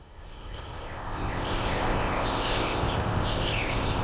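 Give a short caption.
Woodland ambience fading in.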